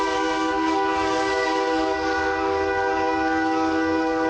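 A semi truck's train-style air horn blowing one long, steady chord of several notes.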